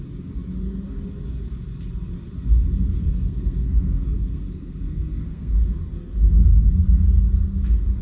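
A low, uneven rumble that swells about a third of the way in and is loudest near the end.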